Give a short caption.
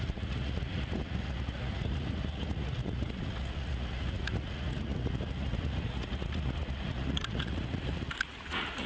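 A heavy low rumble of wind buffeting the microphone.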